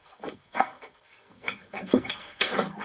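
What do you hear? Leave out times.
Aluminium crankcase halves of a Lycoming O-360 aircraft engine being worked apart by hand: a string of irregular light knocks and scrapes of metal on metal.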